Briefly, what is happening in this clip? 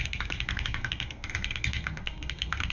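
Continuous fast typing on a SingaKBD Unikorn R2.1 custom mechanical keyboard with oiled Harimau tactile switches, an FR4 plate and GMK keycaps: a dense stream of keystroke clacks broken by a few brief pauses.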